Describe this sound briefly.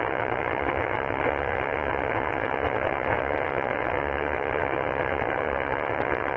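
Icom R30 receiver giving steady static hiss on the 27.385 MHz lower-sideband channel with no station transmitting, the hiss cut off above the voice band, over a low steady hum.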